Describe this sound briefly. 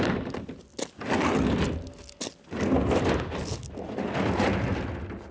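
An IBC tote's plastic tank and steel wire cage being handled and tipped over, with a run of irregular bangs, knocks and scraping of plastic and metal.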